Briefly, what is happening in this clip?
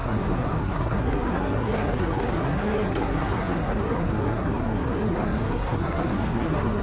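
Heavy, steady wind rumble on the microphone of a moving motorbike, with road and traffic noise underneath.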